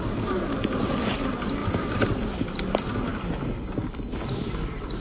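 Scale RC crawler's electric motor and drivetrain whining, the pitch rising and falling with the throttle, while its tyres crunch over loose dirt and twigs with scattered small clicks and snaps.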